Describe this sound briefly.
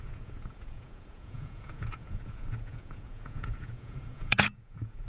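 Mountain bike being ridden over rough trail: a steady rumble of tyres and wind with small rattles and knocks from the bike over bumps.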